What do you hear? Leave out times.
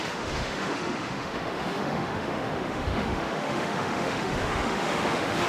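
Whitewater rapid rushing and splashing around a canoe's bow, a steady noise of churning river water with wind on the microphone and a few low thumps.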